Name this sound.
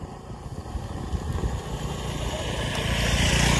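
motorcycle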